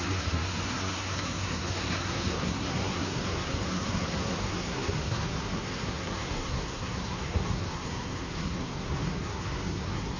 Litvínov, Czech Republic - Kopisty (the outside of the pipes)
Most Basin, North Bohemia
These sounds were recorded in the area of the former village of Kopisty. Kopisty was demolished (in the 70's) to make way for the expanding mines and petrochemical industries. There are many kilometers of pipes in the landscape. There is black liquid tar flowing from these pipes.